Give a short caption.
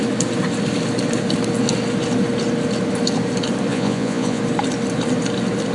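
A Vizsla dog licking ice cream out of a small cup: faint, irregular wet licks and smacks over a steady faint hum.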